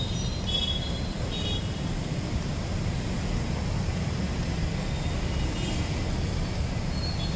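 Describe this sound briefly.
Steady low background rumble.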